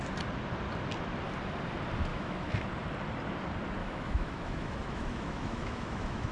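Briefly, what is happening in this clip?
Steady, even rumble of a boat running slowly, with a few soft low thumps.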